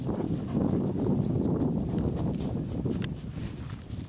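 Footsteps and rustling through grass and fallen dry leaves close to the microphone, an uneven shuffling that runs throughout.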